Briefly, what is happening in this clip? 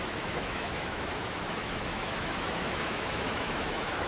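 A steady, even hiss of background noise, with no distinct events.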